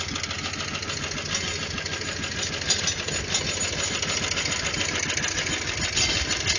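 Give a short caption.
Hakotrac compact tractor's engine idling steadily.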